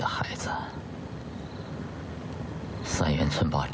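Speech in Mandarin: one spoken phrase ends just after the start, and a second begins about three seconds in, with a pause between.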